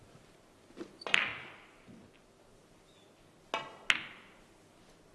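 Two snooker shots, each a light tap of the cue tip on the cue ball followed a moment later by a sharper, louder click of ball striking ball. The first comes about a second in, the second about three and a half seconds in.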